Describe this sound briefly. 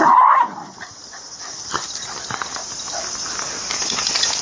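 Shiba Inu dogs at rough play.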